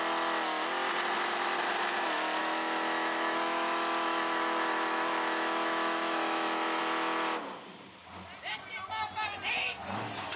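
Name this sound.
buggy engine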